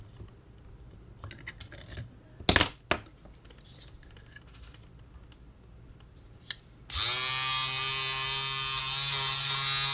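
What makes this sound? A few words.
electric motor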